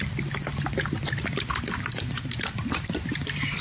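Irregular crackling and clicking, many small snaps a second, as dry leaf litter is stirred or stepped on, over a low steady hum.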